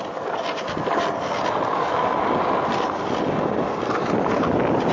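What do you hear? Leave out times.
Skateboard wheels rolling on smooth concrete, broken by a dozen or so sharp clacks of the board's tail and landings hitting the ground.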